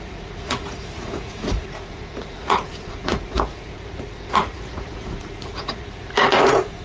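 Kitchen knife chopping soft Jijona turrón into cubes on a wooden board: separate sharp knocks as the blade comes down through the nougat onto the board, with a louder cluster of quick knocks about six seconds in.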